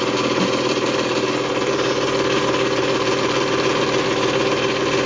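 Electric home candyfloss machine running steadily, its motor and spinning head giving an even hum while it spins melted sugar into floss.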